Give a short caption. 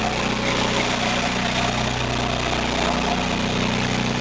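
Mud recycler shale shaker running, its twin electric vibrator motors humming steadily.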